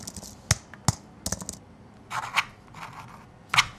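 Computer keyboard keys clicking in a quick run of typing for the first couple of seconds, then a pen scratching across paper in three short strokes, the last the loudest.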